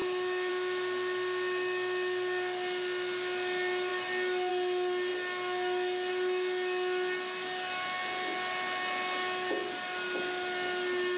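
Used oil shop heater running with a steady whistling hum at one constant pitch. A few small knocks come in the second half.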